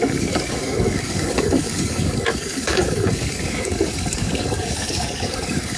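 Water sloshing against a boat's hull, with the mechanical ticking of a spinning fishing reel being handled and two sharp clicks about two and a half and three seconds in.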